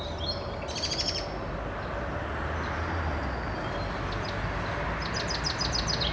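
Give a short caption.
Male chaffinch singing.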